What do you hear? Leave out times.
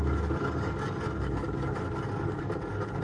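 Drill press motor running steadily while a freshly sharpened twist drill bit bores into a steel plate.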